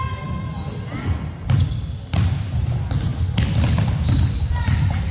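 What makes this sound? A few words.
basketball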